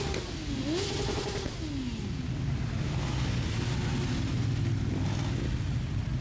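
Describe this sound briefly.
A group of motorcycles riding slowly past.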